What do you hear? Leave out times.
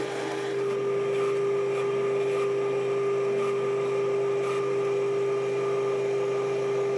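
Metal lathe running under power while single-point cutting a thread on a long steel bar with very light cuts, a steady mechanical hum throughout.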